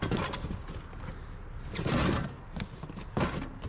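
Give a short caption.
A series of about five knocks and clattering thumps, over a low steady rumble.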